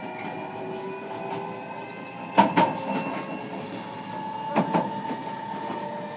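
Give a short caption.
JR Kyushu 305 series electric train heard from inside a motor car.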